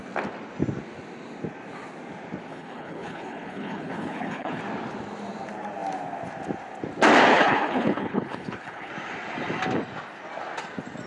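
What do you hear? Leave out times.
Several sharp bangs and blasts over steady street noise, a few small ones early on.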